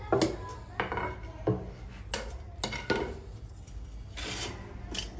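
Metal snake tongs clinking and knocking against a wooden enclosure door and its latch, a string of sharp clinks about two-thirds of a second apart, with a brief rasping noise near the end.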